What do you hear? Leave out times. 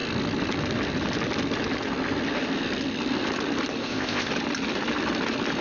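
Mountain bike rolling along a packed-dirt singletrack: steady tyre noise over dirt and leaves, with scattered sharp clicks and rattles from the bike over bumps.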